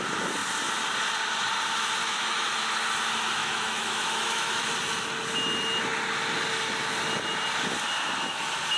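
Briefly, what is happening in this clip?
Claas Lexion 600 Terra Trac combine harvester running steadily as it harvests oilseed rape: a dense, loud machine roar with a few steady whining tones.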